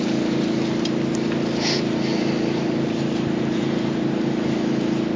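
A motor drones steadily at a constant pitch, with no change in speed.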